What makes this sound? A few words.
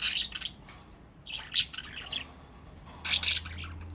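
budgie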